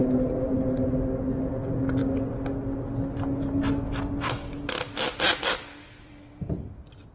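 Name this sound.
cordless drill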